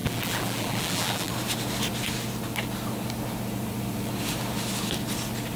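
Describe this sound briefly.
Wire-cutter pliers working at the metal top stop of a jean zipper: a few faint scattered metal clicks.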